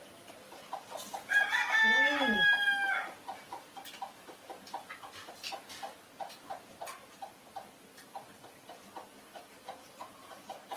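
A rooster crows once, about one and a half seconds in, for nearly two seconds, ending on a falling note. After it comes a long run of soft, short ticks, about three a second.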